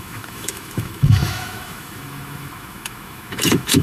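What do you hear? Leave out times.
A few clicks and knocks.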